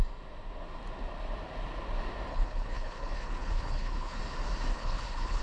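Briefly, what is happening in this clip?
Rushing, splashing whitewater against a foam surfboard riding a broken wave, with wind on the microphone.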